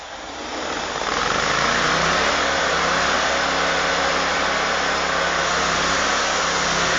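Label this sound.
sawmill engine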